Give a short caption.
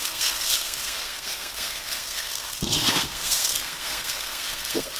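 Hands rubbing Good King Henry seed heads and stems together in a large enamel bowl. It is a steady dry rustling as the seeds are rubbed off the stems, with a few brief louder bumps.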